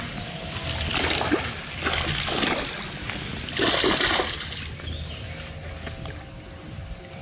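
Water splashing and sloshing against a bass boat in about four short bursts, over a steady low rumble.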